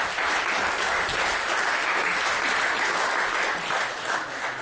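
Audience applauding at the close of a talk, dying away near the end.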